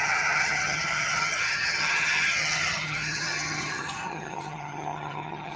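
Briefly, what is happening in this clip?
Massey Ferguson 385 tractor's four-cylinder diesel engine running steadily under load as it pulls a heavy disc harrow through the soil.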